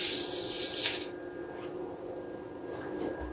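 Small kacher-type Tesla coil discharging into a screwdriver tip held near its tin-can top: sparks give a steady high hiss that cuts off about a second in. A faint steady high tone stays afterwards.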